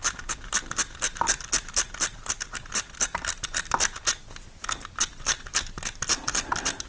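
Quick, light clicking of a Reset brand combination padlock's number wheels spun by thumb to scramble them, several clicks a second, with the lock in its change position.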